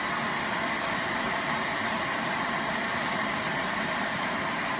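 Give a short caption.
KS-FLL65 blown-film extrusion line running: a steady mechanical hum and rush from the extruder drive and air-ring blower.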